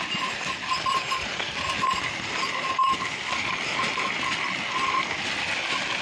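Ox-drawn bullock cart loaded with soil rolling along a dirt road: hoofbeats and the rattle of the cart, with a short ringing tone repeating unevenly two or three times a second and a sharper knock about three seconds in.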